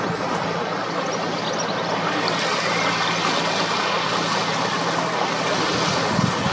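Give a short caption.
Riverside ambience: a boat's engine running steadily as a low hum over a haze of water and wind noise.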